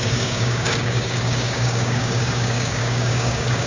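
Kitchen faucet running cold water into a plastic zip-top bag, a steady rush of filling water.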